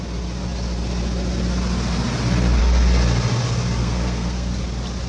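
A motor vehicle on the road, a steady low engine hum with tyre noise that grows to its loudest about two and a half seconds in and then eases off.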